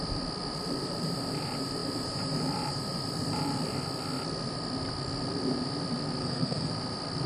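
Steady outdoor ambience: a constant high drone of crickets over a low rumble.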